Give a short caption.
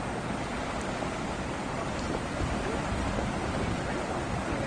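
Steady rushing outdoor background noise with faint, indistinct voices in the distance.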